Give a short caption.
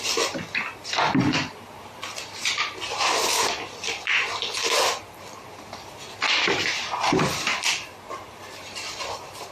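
Number cards being pulled out of and slotted into a paper counting chart by hand: scattered rustles, scrapes and light taps at irregular intervals.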